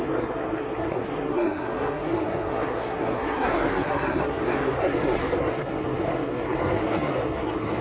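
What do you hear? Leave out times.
Steady noise of a vehicle driving along a dirt road: engine and tyre rumble, continuous and unbroken.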